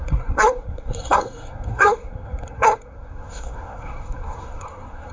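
A dog barking five times in quick succession, about two-thirds of a second apart, each bark dropping in pitch; the barking stops about halfway through.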